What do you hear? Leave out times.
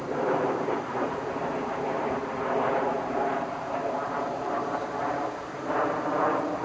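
A steady engine-like drone with a low noisy rumble beneath it, swelling and fading in loudness.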